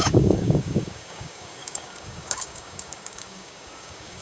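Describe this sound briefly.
Male Australian king parrot cracking sunflower seeds in its beak and pecking seeds off a wooden rail: irregular sharp clicks and cracks, often in quick pairs or small clusters.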